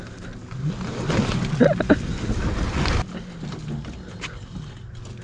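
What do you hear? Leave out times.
Electric enduro e-bike being ridden over grass.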